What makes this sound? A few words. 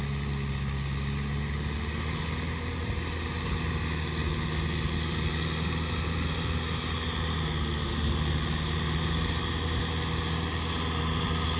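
tractor engine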